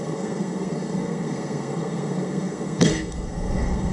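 A single shot from a spring-powered bolt-action airsoft sniper rifle, a Classic Army SR-40: one sharp crack about three seconds in, over a faint steady background hiss.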